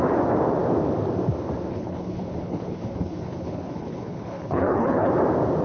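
Two cannon shots of a 21-gun salute, about five seconds apart, each a sudden boom that dies away over a second or two.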